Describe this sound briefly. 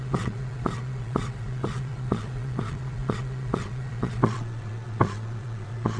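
Kitchen knife julienning a thin egg-yolk sheet on a wooden cutting board.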